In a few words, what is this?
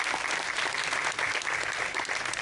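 applause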